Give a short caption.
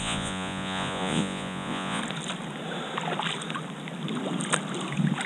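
Kayak paddle strokes on calm sea water: the blade dipping in, with many small splashes and drips of water running off it.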